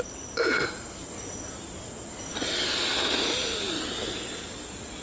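A sharp click, then a short cry from a man's voice, followed about two and a half seconds in by a long breathy hiss of breath that swells and fades over nearly two seconds.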